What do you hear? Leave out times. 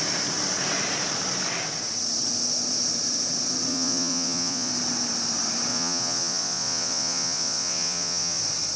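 Toyota Landcruiser 80 Series 4.2-litre turbo-diesel straight-six running at low revs as it crawls over rutted rocky tracks, its note wavering slightly with the throttle. A loud, steady high-pitched drone of cicadas sits over it the whole time.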